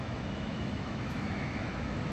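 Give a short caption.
Steady rumble of road traffic.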